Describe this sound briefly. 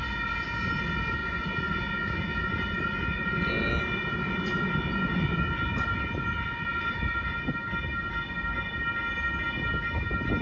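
Loaded Union Pacific rock train rolling through a grade crossing: a steady low rumble with a high-pitched whine held steadily over it.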